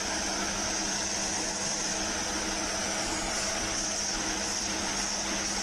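Steady hum of a pond fountain aerator's pump with the hiss of its spray falling back on the water.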